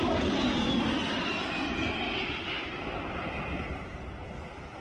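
Airplane engine noise as an aircraft flies past: a loud rush with a high whine that falls in pitch over the first couple of seconds, then fades as the plane moves away.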